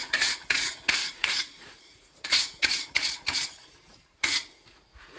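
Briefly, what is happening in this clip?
Wire brush scrubbing scale off a red-hot twisted iron bar in a vise.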